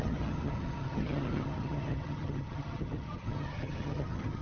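Low, uneven engine rumble with a faint steady whine above it, fading out at the very end.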